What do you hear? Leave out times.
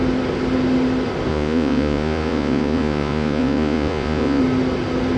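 Steady running hum inside a moving Express Intercity Premium electric train (ED250 Pendolino).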